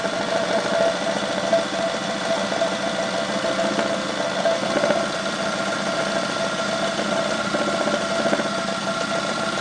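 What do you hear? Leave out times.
Sewing machine running steadily at speed, stitching machine embroidery as the fabric is moved by hand under the needle.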